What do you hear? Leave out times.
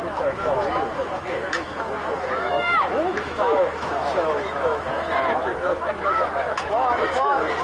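Indistinct voices of people at a soccer game, several talking and calling at once without clear words.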